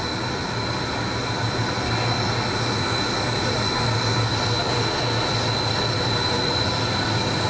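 Chrysanthemum packing net making machine running: a steady, loud mechanical drone with a low hum and a thin, steady high whine.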